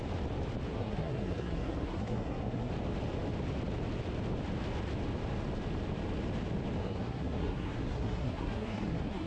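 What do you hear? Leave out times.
Triumph Tiger 1200 motorcycle cruising steadily at highway speed: a constant rush of wind on the microphone over the engine and tyre noise, unchanging throughout.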